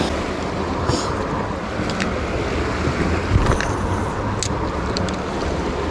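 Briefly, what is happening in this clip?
Steady rush of a flowing trout stream, with a few light clicks.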